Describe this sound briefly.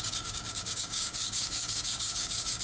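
Forged steel herb-chopper blade being hand-sanded flat, with quick back-and-forth rubbing strokes.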